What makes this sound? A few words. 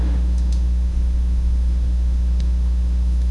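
computer mouse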